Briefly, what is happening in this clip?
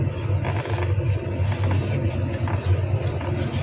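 Wire balloon whisk stirring batter in a stainless steel mixing bowl, with scraping and several sharp clinks of the wires against the bowl.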